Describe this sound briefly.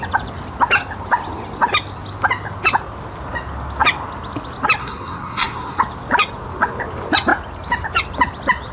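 Common moorhen calls.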